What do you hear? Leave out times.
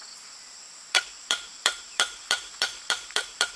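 Bricks being tapped down into a mortar bed.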